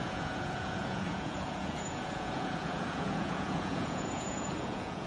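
Hydraulic baler's power unit (electric motor and pump) running steadily with a faint constant whine, driving the ram down on its pressing stroke.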